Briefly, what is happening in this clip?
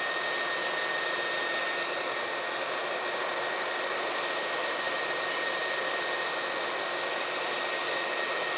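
Makita 9403 4x24-inch belt sander running continuously on its lock-on button, clamped upside down as a stationary sander: a steady motor and belt rush with a constant high whine.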